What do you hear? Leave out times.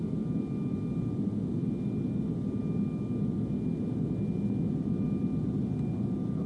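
Cabin noise of an Embraer 195 jet airliner just after a night takeoff: the CF34 turbofans and the rushing air make a loud, steady rumble.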